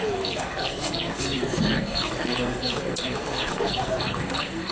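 Chickens clucking, with a fast even train of short high falling chirps, about four a second, and faint voices in the background.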